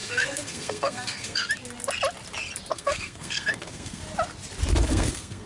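Indian ringneck parakeets mating, giving short clucking chirps repeated two or three times a second. A louder low rumble comes about four and a half seconds in.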